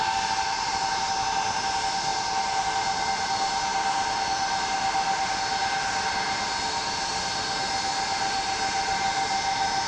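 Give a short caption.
Ilyushin Il-76 freighter's four Soloviev D-30KP turbofans running at taxi power, a steady jet whine over a rushing hiss.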